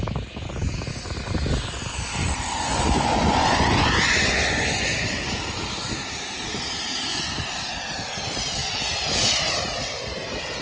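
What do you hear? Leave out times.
Large-scale radio-controlled L-39 model jet with a JetMunt 210 turbine making a low fly-by.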